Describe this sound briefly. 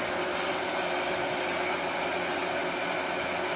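Kubota DC-108X combine harvester, its Kubota 3800 diesel engine and harvesting machinery running steadily under load as it cuts and threshes rice. The sound fades slowly.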